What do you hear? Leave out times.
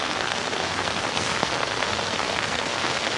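Heavy rain falling steadily, an even hiss of drops with nothing else standing out.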